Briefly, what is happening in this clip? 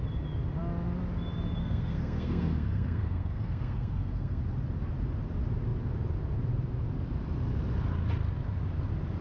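Steady street traffic noise from vehicles going by.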